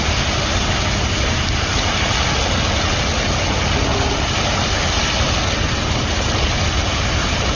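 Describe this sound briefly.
Steady run of an engine-driven water pump with powerful hose jets hissing and splashing into thick river silt, washing the mud away. A low engine rumble sits under the water noise, which does not let up.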